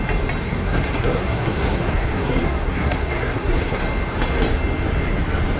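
Freight train of lumber-loaded centerbeam flatcars rolling past, a steady rumble of wheels on rail that grows a little louder near the end.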